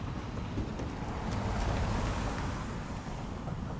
Hammersmith Bridge, London - Cars Passing Over Hammersmith Bridge
Cars Passing Over Hammersmith Bridge recorded with Zoom H5 built-in stereo mics.